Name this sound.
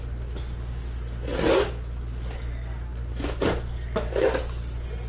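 knife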